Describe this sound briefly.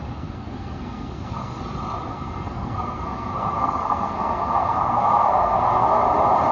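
EF64 1000-series electric locomotive approaching and passing while hauling a 205-series commuter train set.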